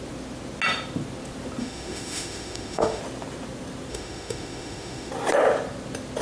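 Chef's knife slicing through a raw carrot onto a plastic cutting board: a few separate chops, the loudest two near the end about a second apart.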